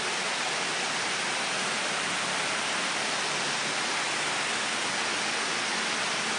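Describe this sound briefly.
Steady rush of water from a standing-wave surf ride, a thin sheet of pumped water flowing fast over its sloped surface.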